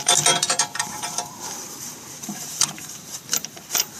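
Small metal clicks and taps of an 8 mm wrench turning a loosened bolt on a 6.0 Powerstroke's high-pressure oil pump cover: a quick cluster of clicks near the start, then a few single clicks.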